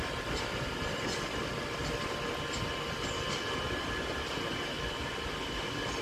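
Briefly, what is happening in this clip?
Class 323 electric multiple unit trains running along a station platform.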